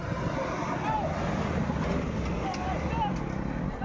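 An off-road jeep's engine running hard as it drives along a dirt track, a dense steady rumble, with spectators shouting over it.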